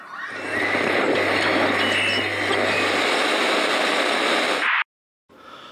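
A steady rushing noise with a low hum beneath it for the first part, cutting off suddenly about four and a half seconds in.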